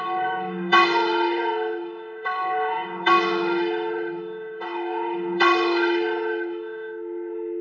Rue de l'Abbé Fleury, Saint-Victor-de-Buthon, France - St-Victor de Buthon - Église St-Victor et St-Gilles
St-Victor de Buthon (Eure-et-Loir)
Église St-Victor et St-Gilles
volée cloche 1
Prise de son : JF CAVRO